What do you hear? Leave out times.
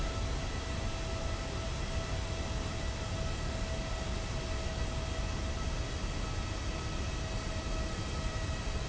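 GE GEnx turbofan jet engine running down in a deceleration: a steady rush of noise with several steady whining tones over it.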